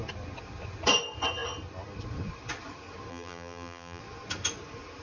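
Metal parts or tools clinking and knocking together, about five sharp strikes with a brief ring, the loudest about a second in, over a steady low machine hum.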